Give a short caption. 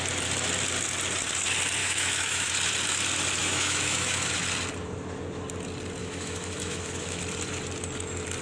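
Small 6 V geared DC motors driving the plastic tracks of a Bruder toy excavator, running under load with a brick on board, a motor whine mixed with the tracks clattering over concrete paving. The level and pitch change several times as the unit is driven and steered.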